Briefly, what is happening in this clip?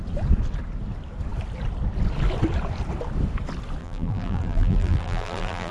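Strong wind buffeting the microphone in a ragged low rumble, with water splashing and lapping around a sea kayak on choppy water as it is paddled.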